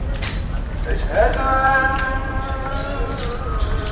Call for prayer & charleston . Plovdiv
Recorded in motion from inside the mosque, getting out & walking around the central place. There was a band playing & they stopped, waiting the end of the call to restart. Contrast of ambiences & mutual respect...